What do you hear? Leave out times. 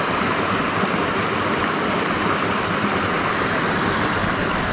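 Mountain stream rushing: a steady, even rush of flowing water.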